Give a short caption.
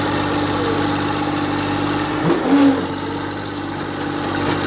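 FiatAllis 7D crawler tractor's diesel engine running steadily at idle.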